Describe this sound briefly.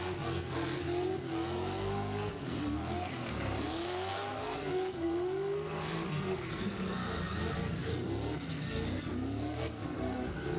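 Two cars drifting in circles, their engines revving up and down in a repeated rising and falling pitch as the drivers work the throttle, over the steady screech and hiss of spinning, sliding tyres.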